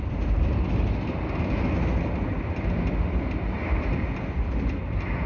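Shonan Monorail suspended rubber-tyred car running along its track, heard from inside the front cab: a steady low rumble with a hiss over it.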